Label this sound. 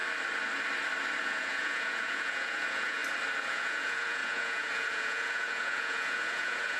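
roller grinder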